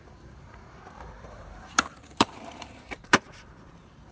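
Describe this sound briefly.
Skateboard on concrete: wheels rolling with sharp wooden clacks of tail pops, landings and board slaps, about fifteen in all.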